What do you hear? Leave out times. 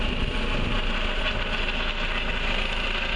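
Eurocopter EC135 air ambulance helicopter flying overhead: turbine whine and rotor sound, loud and steady.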